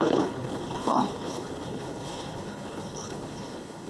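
A bus passing outside, heard from indoors as a steady noise that slowly fades away. Two short, sharp clicks come just after the start.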